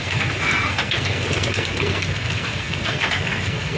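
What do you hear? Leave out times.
Domestic racing pigeons cooing softly, with a few faint sharp clicks in between.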